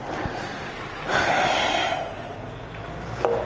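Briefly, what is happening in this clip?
Whiteboard marker writing.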